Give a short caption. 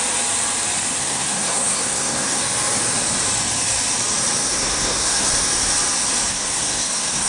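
Handheld electric paint sprayer switching on and running steadily while spraying paint, a loud, even hiss.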